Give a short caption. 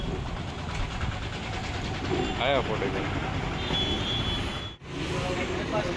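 Steady rumble of road traffic.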